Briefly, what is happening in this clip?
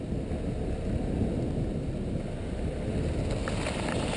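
ATV running along a snowy track, heard from the vehicle: a steady low engine-and-wind rumble with scattered light clicks and knocks.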